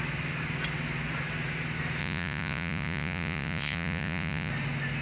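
A steady low mechanical hum, like a running engine or shop machinery, with a single sharp click about three and a half seconds in from a hand tool handled against the truck's metal.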